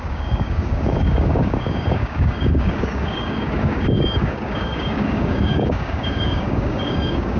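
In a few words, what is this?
dump truck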